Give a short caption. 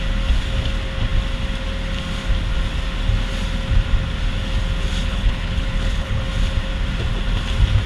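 Bangka outrigger boat's engine running steadily while under way, a constant drone with a held tone, under heavy wind buffeting on the microphone.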